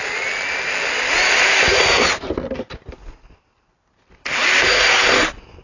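Craftsman 20V cordless drill boring through a thin plastic jug: one run of about two seconds, a few short spurts, a pause, then a second run of about a second.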